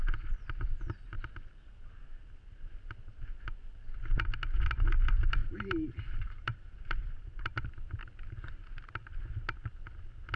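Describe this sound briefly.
Mountain bike ridden fast down rough forest singletrack, heard from an on-board camera: an irregular clatter of knocks and rattles as the bike hits roots and bumps, over a rumble of wind on the microphone.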